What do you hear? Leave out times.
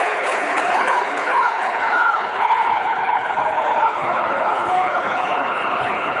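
Basketball game in an echoing sports hall: the ball bouncing as players dribble, with voices calling out across the court. Short squeaks are heard a few times.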